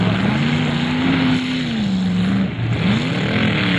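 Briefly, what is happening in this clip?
Demolition derby car engines revving hard as the cars shove against each other, the pitch rising and falling several times over a steady rumble of other engines.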